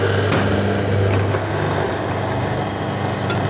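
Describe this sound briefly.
Electric juicer's motor running steadily with a low hum as celeriac is pushed down the feed chute and pressed.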